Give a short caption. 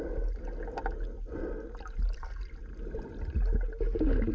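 Muffled underwater sound picked up by a camera in a waterproof housing.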